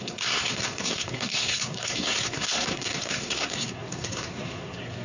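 A foil trading-card pack being torn open, its wrapper crinkling in a run of short rustles that die away about three and a half seconds in.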